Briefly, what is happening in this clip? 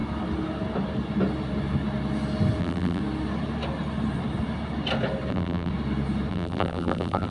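Diesel engine of a Caterpillar crawler excavator running steadily as the machine digs soil with its bucket, with a few sharp knocks scattered through.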